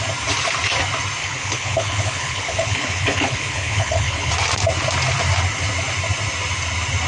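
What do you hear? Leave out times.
A quiet stove-top scene: oil heating in a non-stick wok.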